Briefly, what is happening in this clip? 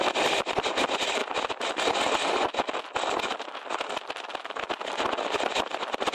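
Diesel-locomotive-hauled passenger train running at speed, heard from an open carriage window: a loud, steady mix of engine noise, wheels on the rails and rushing air.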